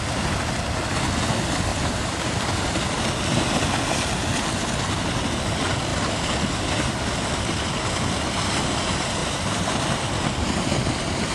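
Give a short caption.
Steady rushing of a flash-flood torrent of thick grey, silt-laden mud and water pouring across the valley floor.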